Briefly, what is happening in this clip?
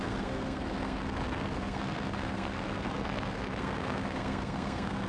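Sea-Doo GTR 230 personal watercraft running at a steady high speed: an even engine drone over the rush of wind and water.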